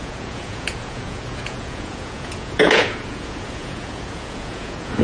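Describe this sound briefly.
Four short, separate bursts of handling noise: light clatter and rustling as scissors and the wig's hair are handled close to the microphone.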